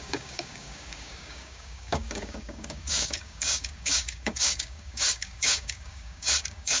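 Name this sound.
spray bottle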